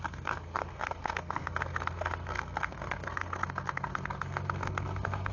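Small two-bladed helicopter running on the ground: a steady engine hum with the rapid, regular chop of the turning rotor blades. The hum strengthens near the end.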